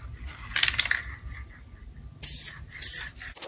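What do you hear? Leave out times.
Aerosol spray can of primer hissing in several short bursts as a light coat is sprayed.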